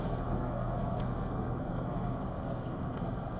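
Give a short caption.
A car driving, its engine and road noise making a steady rumble.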